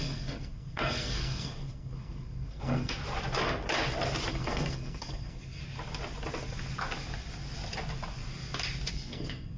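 Paper rustling and crackling as a sheet of diamond-painting release paper is folded back over the canvas and smoothed down by hand, with sharper crackles about half a second in and about three and a half seconds in, then softer rustles.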